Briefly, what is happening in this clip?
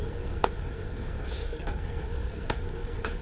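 A handful of faint, sharp, irregularly spaced small clicks as the winding crown on a newly fitted stem of an automatic watch movement is worked and released in a movement holder, over a low steady hum.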